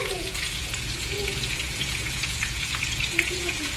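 Pieces of fish frying in hot oil in a pan: a steady sizzle dotted with many small crackling pops.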